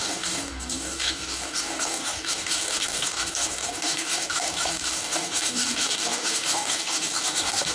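Metal hand whisk beating egg-and-powdered-sugar batter in an enamel pot: a fast, steady run of scraping clicks as the wires hit the sides and bottom of the pot.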